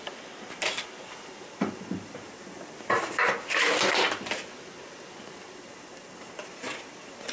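A packet of card bookmarks being unwrapped and handled by hand: short rustles and clicks of card and packaging, with the loudest cluster about three to four and a half seconds in.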